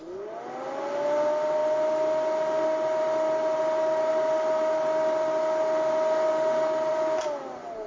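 Cooling fan of an XForce CB amplifier powered up for a test: it spins up as a whirring hum that rises in pitch over about a second and a half, runs steadily, then winds down with falling pitch after the amp is switched off near the end.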